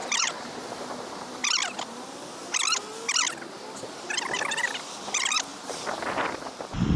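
Open street ambience with a steady faint hum of the square, broken by about seven short high-pitched squeaks or calls spread through it.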